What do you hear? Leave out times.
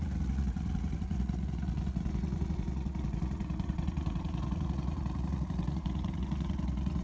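2013 Harley-Davidson Dyna Wide Glide's air-cooled Twin Cam 103 V-twin idling steadily, with no revving.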